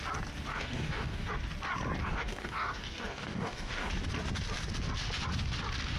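A dog barking and yipping repeatedly while running alongside a mountain bike, over tyres crackling through dry leaves and a steady low rumble.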